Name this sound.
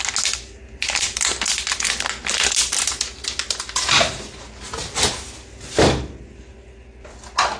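foil bag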